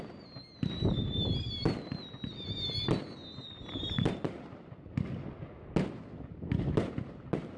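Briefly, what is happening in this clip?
A 25-shot, 25 mm fireworks cake (Extreme Fireworks Cobra) firing.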